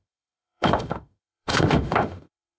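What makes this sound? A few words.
wood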